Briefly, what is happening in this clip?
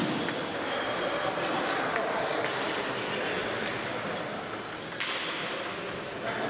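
Table tennis balls clicking irregularly off tables and bats from several games at once in a busy sports hall, over a steady background of voices.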